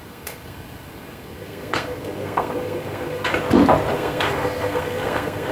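Candy front-loading washing machine drum starting to turn during a wash cycle: a click about one and a half seconds in, then a steady motor hum as the down jacket tumbles and sloshes in the water, with irregular knocks and a heavy thud just before three and a half seconds in.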